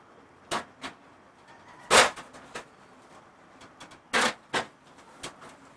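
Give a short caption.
A few brief scuffing noises over a faint steady hiss.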